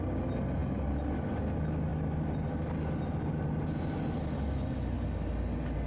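Volvo B7TL double-decker bus under way, its Volvo D7C six-cylinder diesel giving a loud, low drone heard from inside the passenger saloon, with road noise.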